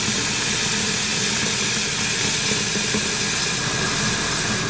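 Kitchen tap running in a steady stream into a stoneware bowl in a stainless steel sink: a constant rush and splash of water as the bowl fills to the brim.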